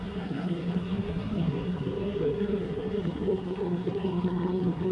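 Keikyu 2100-series electric train running, heard from the cab: a steady rumble of wheels on rail under a motor whine that slowly falls in pitch, the sign of the train slowing.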